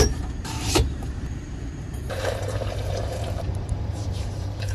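Stainless steel Stanley coffee press being handled: two metallic clinks with a short ring in the first second, then a steady rushing hiss while it is worked, over a low steady hum.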